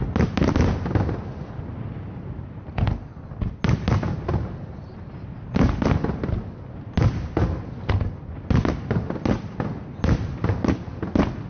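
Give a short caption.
Aerial fireworks shells bursting: dozens of sharp, echoing bangs at irregular intervals, some in quick clusters.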